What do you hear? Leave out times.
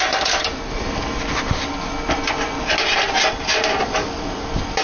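Lincoln Electric Power MIG 210 MP MIG-welding thin steel tube.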